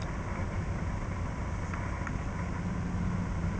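A steady low background hum with a thin steady whine above it, like a small motor or appliance running in the room. A few faint light clicks come about one and a half seconds in.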